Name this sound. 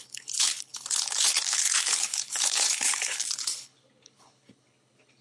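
card pack wrapper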